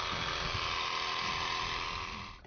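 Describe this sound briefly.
Small portable electric air compressor (tyre inflator) running steadily with a whine while pumping up a scooter's inner tube.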